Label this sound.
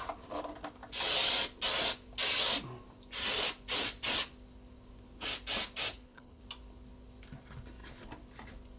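spray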